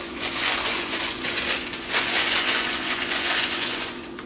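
Crinkly crunching of a packet of dry instant ramen noodles being handled and crushed, an irregular crackle throughout. A steady low hum runs underneath.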